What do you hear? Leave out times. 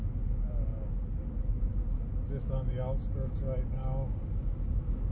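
Steady road and engine noise heard from inside a car cruising at highway speed, a continuous low rumble.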